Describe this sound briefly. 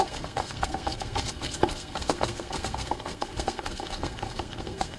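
Penn Sargus 64LP baitcasting reel's drag click mechanism ticking as it is worked by hand: a few separate clicks.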